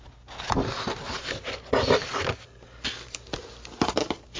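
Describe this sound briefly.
Clear plastic sleeve crinkling and rustling in irregular bursts as hands pull a plaque out of it and handle a cardboard box, with a few sharp knocks.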